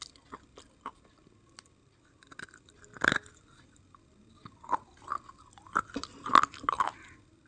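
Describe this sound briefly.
Slate-pencil sticks coated in wet white paste being bitten and chewed: crisp cracking bites and gritty chewing.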